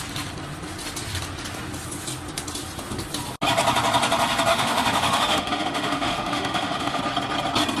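A quieter stretch ends in an abrupt cut about a third of the way in. After the cut, a small motor-driven wire-stripping machine runs with a fast, even mechanical rattle, and it is louder.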